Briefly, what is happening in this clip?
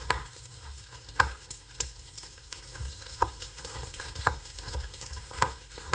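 Kitchen knife slicing kencur leaves on a plastic cutting board.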